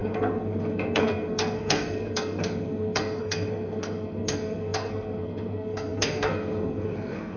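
Sharp metallic clicks from a lift's stainless-steel car door and its track being handled. The clicks come unevenly, one or two a second, with a short pause before the last few, over a steady hum.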